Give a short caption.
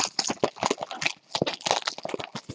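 Plastic shrink wrap on a cardboard trading-card hobby box crinkling and rustling as the box is handled and unwrapped, with many small irregular crackles and clicks.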